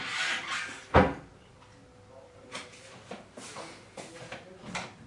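Rustling, then one sharp, loud knock a little under a second in, followed by a scattering of lighter clicks and taps: household handling noises, like a cupboard or door being shut.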